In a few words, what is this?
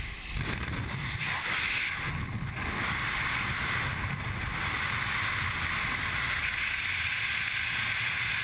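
wind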